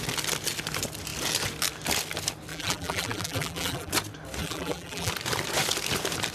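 Plastic food bags crinkling and rustling as a hand rummages through a packed insulated cooler bag, a dense run of irregular crackles and clicks over a steady low hum.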